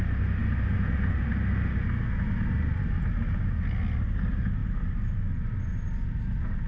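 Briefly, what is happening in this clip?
Can-Am Maverick X3's turbocharged three-cylinder engine running under way on sand, heard from inside the open cab.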